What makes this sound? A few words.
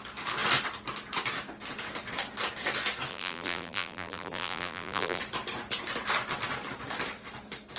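paper bag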